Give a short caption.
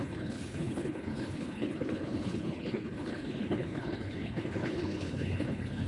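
Double-stack intermodal container cars of a BNSF freight train rolling past: a steady rumble and clatter of steel wheels on rail.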